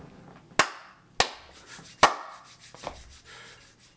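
Hands clapping and slapping together: four sharp slaps half a second to a second apart, the third the loudest, with softer rubbing sounds between them.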